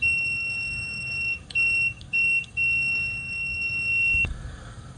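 BSIDE S30 multimeter's continuity beeper giving one steady high-pitched tone while the test leads are held shorted together. The tone cuts out briefly three times in the middle, where the contact breaks, and then stops suddenly. It is loud, measuring about 76 dBA on a sound level meter at full output volume.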